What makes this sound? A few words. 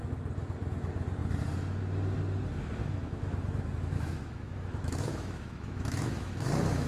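motorcycle engine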